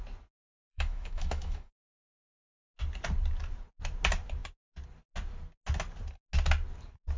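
Computer keyboard typing in short bursts of keystrokes, with brief pauses between the bursts; the last burst, near the end, is the loudest.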